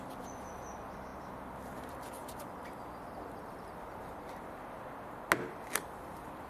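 Two sharp plastic clicks, about half a second apart, near the end: the clips of a Mercedes CLK W208's door tweeter trim snapping loose as the piece is pulled out of the mirror corner. Under them is a steady faint background hiss.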